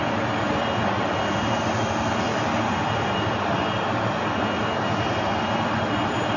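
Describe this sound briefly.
Glass laminating line running: steady machinery noise from the conveyor rollers and nip-roll press, with a thin high-pitched whine over it.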